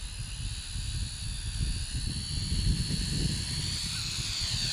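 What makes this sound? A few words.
quadcopter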